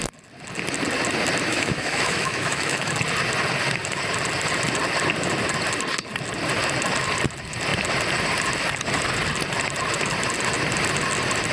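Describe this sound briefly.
Noise of a road bike in motion, picked up by a camera mounted on the bike: a steady rush of wind on the microphone and tyre noise on tarmac.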